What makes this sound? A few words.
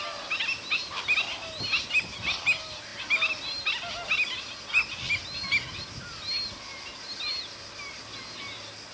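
waterbird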